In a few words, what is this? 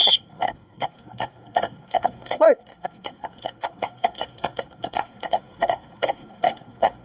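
horse hooves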